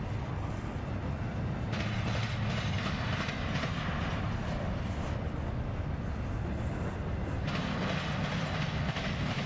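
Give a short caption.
Double-stack container freight cars rolling past close by: a steady low rumble of wheels on rail.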